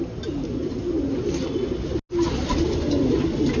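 Domestic pigeons cooing continuously, with a momentary dropout just after halfway.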